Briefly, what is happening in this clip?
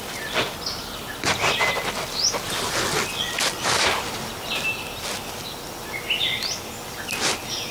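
Birds calling in short, scattered chirps over a faint outdoor hiss, with sharp crackling rustles of leafy stems being handled now and then.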